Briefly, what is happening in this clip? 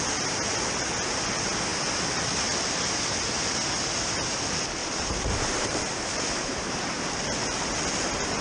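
Steady rushing of a whitewater river rapid heard close up at water level.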